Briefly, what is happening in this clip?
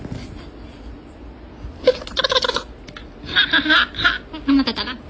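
A steady background hiss with a few soft knocks.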